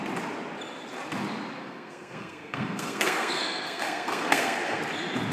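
Squash rally: from about two and a half seconds in, a string of sharp hits as the ball strikes racket and walls, with shoes squeaking on the wooden court floor.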